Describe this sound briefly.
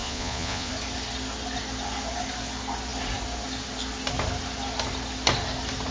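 Hot oil sizzling and crackling steadily around glutinous rice donuts deep-frying in a pan.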